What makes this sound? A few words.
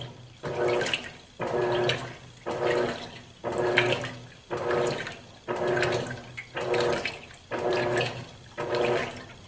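washing machine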